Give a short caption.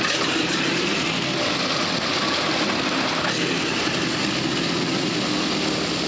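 A B-17's Wright R-1820 Cyclone nine-cylinder radial engines idling on the ground with propellers turning, a steady, even rumble.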